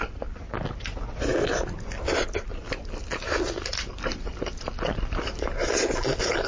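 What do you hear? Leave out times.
Close-miked eating sounds of a person chewing mouthfuls of rice and braised chicken: irregular crunches and wet chewing, with bites spread unevenly throughout.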